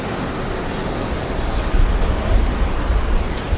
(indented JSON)
{
  "title": "Rua 03, Setor Central",
  "date": "2009-09-21 17:10:00",
  "description": "GOIÂNIA do alto do Prédio",
  "latitude": "-16.67",
  "longitude": "-49.25",
  "altitude": "748",
  "timezone": "America/Sao_Paulo"
}